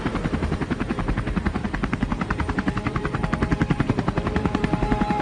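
Robinson R44 helicopter in flight, heard from inside the cabin: the rapid, even chop of the two-bladed main rotor over the steady drone of its piston engine.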